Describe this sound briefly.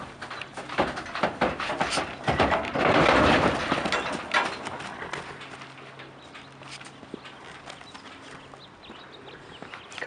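A horse's hooves knocking and clattering on the hay-bedded floor of a stock trailer as it is led out.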